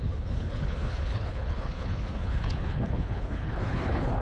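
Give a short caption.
Wind buffeting a helmet-mounted camera's microphone on a moving bicycle.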